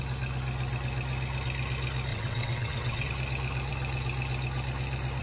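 1967 Chevrolet C10 pickup's engine idling steadily, heard at its new dual exhaust tailpipes: an even, low exhaust note.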